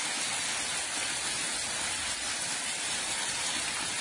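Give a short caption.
Heavy rain falling steadily, an even hiss with no let-up.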